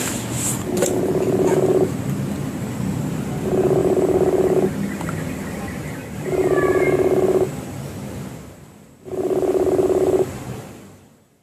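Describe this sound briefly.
Telephone ringing tone.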